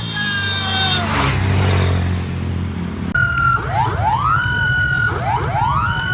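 A motor scooter's engine hum with a swell as another scooter passes. Then, after an abrupt cut about three seconds in, parade escort vehicles' sirens whoop over and over. Each call rises and holds a high note, several overlapping, about one a second.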